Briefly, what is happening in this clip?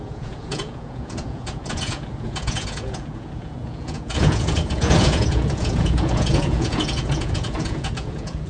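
Cab of a SOR NB city bus on the move: steady low road and drivetrain rumble with frequent interior rattles and clicks.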